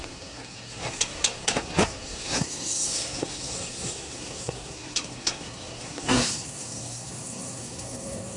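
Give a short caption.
Pork chops sizzling in a frying pan over a low steady hum.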